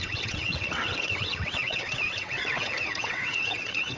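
Birds chirping and chattering without a break, a busy twittering chorus. A few low thumps come in the first second and a half.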